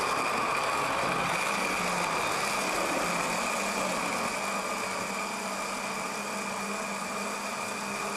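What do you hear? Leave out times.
Handling knocks and clicks from a plastic blender jug and lid.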